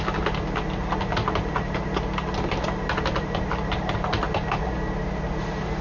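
Typing on a computer keyboard: a quick, uneven run of key clicks that stops over a second before the end, over a low steady hum.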